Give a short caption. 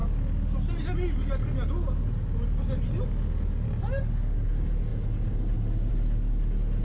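An old Mercedes truck's diesel engine running steadily under load as it pulls a trailer of fir logs, heard from inside the cab as a loud, even low drone.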